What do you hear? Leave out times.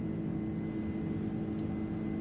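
Boeing 767-300ER's twin turbofan engines at takeoff thrust, heard from inside the cabin through the takeoff roll, liftoff and climb-out.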